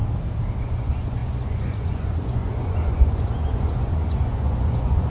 Soundscapes > Nature
Red shoulder hawks 02/27/2024
Sound of red shoulder hawks